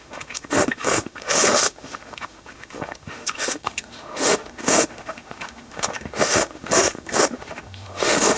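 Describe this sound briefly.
Close-miked slurping and chewing of glass noodles in hot and sour soup: short wet slurps as strands are sucked in and chewing bites at irregular intervals.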